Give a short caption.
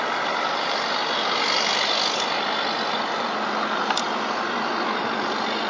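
Steady outdoor background noise with a few short sharp clicks scattered through it.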